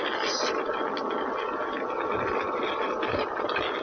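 Begode S22 electric unicycle rolling slowly on a gravel path: quiet, steady tyre noise on grit with a faint steady whine and a few small ticks.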